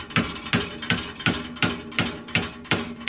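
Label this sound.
hammer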